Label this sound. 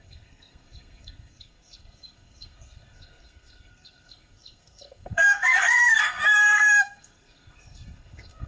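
rooster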